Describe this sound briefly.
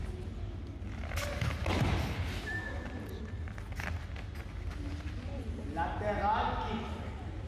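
Sharp thuds from a karate partner demonstration on foam mats.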